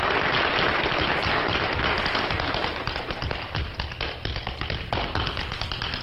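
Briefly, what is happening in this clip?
Tap shoes on a stage floor: a tap-dance routine of fast, sharp taps, heard in an old black-and-white television recording with a dull, muffled top end.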